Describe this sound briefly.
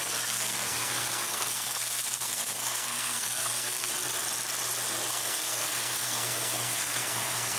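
Prewar Lionel tinplate trains running on three-rail track: a steady mechanical rattle of wheels and geared motors, over a constant low hum.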